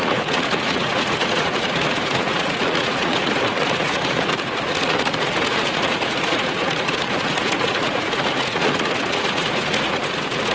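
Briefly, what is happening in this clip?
Steady rain: a dense, even patter of many drops, with no let-up.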